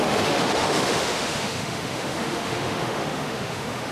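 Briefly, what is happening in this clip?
Ocean surf.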